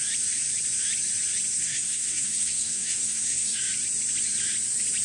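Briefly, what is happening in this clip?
Cicadas shrilling in summer trees: a dense, steady high buzz.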